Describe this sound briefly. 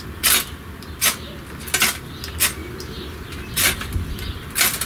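About a dozen sharp, irregular snaps and clicks as small pieces of kindling are broken by hand and dropped into a Bushbox XL stainless-steel folding wood stove.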